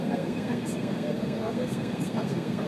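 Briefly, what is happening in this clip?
Steady airliner cabin noise inside an Embraer 170 on approach: the General Electric CF34-8E turbofans and airflow make a constant low rush, with a faint steady high tone above it.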